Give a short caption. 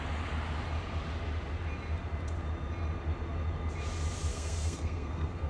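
EMD SD40-2 diesel-electric locomotive moving slowly at close range, engine running with a steady whine on top; two short hisses come through.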